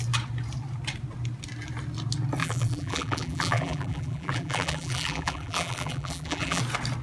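A toy doll's box being pulled open, its packaging crackling in irregular clicks and crinkles over a steady low hum.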